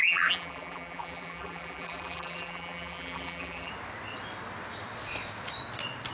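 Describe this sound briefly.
White-rumped shama singing in six quick bursts of rapid, repeated sweeping notes.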